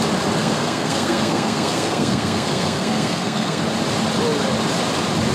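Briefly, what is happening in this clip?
Steady cabin noise of a Honda car driving on a rain-soaked road: an even hiss of wet tyres and rain on the car, with a low engine hum underneath.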